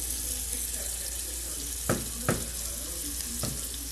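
Steady hiss of pots cooking on a gas stove, a pot of spaghetti at the boil and a pan of onion and pepper frying, with three sharp knocks about two, two and a half and three and a half seconds in.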